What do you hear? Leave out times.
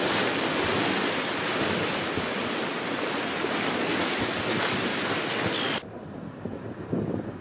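Wind and small waves washing onto a lake shore, a steady rushing noise.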